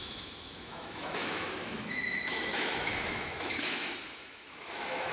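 Squash rally: several sharp hits of rackets on the ball and the ball against the court walls, with short shoe squeaks on the wooden floor.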